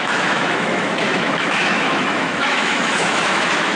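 Ice hockey game noise in a rink: a steady hiss of skates on the ice and the arena, broken by several sharp clacks of sticks and puck. The loudest clack comes about two and a half seconds in.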